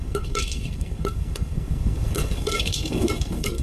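Dried peas toasting in a pan, clicking and clinking against it as they are stirred, with a few short scraping rushes between the clicks.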